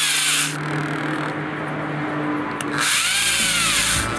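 Handheld power drill running, with a bit cutting into the edge of a hole in an aluminum block: a harsh burst that ends under a second in, then a second burst from about three seconds in, its pitch rising and falling with the motor speed.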